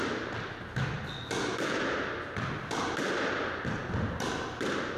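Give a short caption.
Squash ball struck with a racket and hitting the court walls, each hit echoing in the enclosed court.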